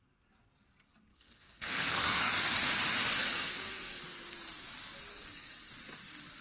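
Water hitting burning engine oil sets off a sudden loud rush of flame about one and a half seconds in, as the water flashes to steam and throws the oil up in a fireball. It stays loud for about two seconds, then fades to a steady rushing of flames.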